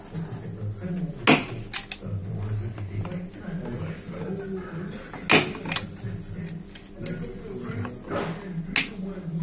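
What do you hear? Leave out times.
Sharp plastic and metal clicks and snaps, six or so at uneven gaps, from a fuel-line quick-connector on a diesel fuel filter being worked by hand and tool. The fitting is stuck and will not release.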